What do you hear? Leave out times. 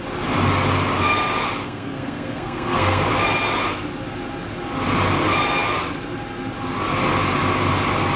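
Trane CVHF centrifugal chiller compressor surging.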